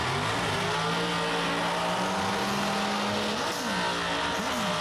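Drag-race car doing a burnout: the engine is held at high revs while the rear tyres spin in a broad hiss. Near the end, the revs rise and fall three times.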